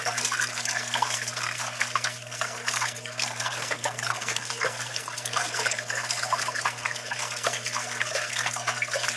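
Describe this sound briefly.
Arno Lavete Intense Delicate 10 kg semiautomatic top-load washing machine agitating a duvet. Water sloshes and churns steadily in the tub over a constant motor hum.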